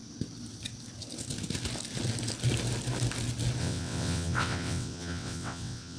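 Dyed gym chalk being squeezed and crumbled between bare hands: dense crunching and crackling. It starts with a single click, builds up from about a second in, and has a sharp snap about four seconds in.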